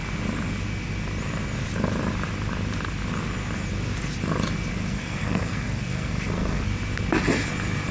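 Cream British Shorthair cat purring softly, a steady low rumble, with a few faint clicks near the end.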